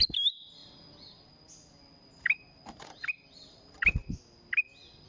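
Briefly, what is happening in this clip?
Black-crested bulbul giving many short, sharp downward-sweeping call notes at irregular intervals, some in quick runs of three or four.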